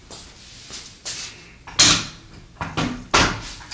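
Strong SewTites quilting magnets snapping into place on the longarm quilting frame: a series of sharp clacks, the loudest about two seconds in, another just after three seconds and a last one at the end.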